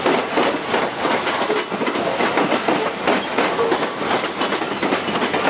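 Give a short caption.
Freight train of hopper cars rolling past close by, the wheels clattering steadily and rapidly over the rail joints.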